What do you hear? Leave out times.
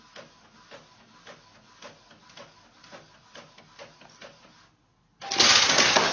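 Epson inkjet printer printing.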